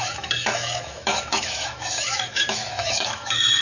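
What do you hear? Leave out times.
Metal spoon stirring and scraping against the inside of a steel saucepan, with irregular clinks and scrapes over a low steady hum. The custard-and-milk mixture is being stirred constantly as it starts to thicken, to keep lumps from forming.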